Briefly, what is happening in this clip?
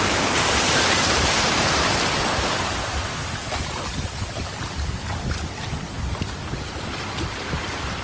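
Small surf waves washing in and foaming around the shallows, with wind rumbling on the microphone.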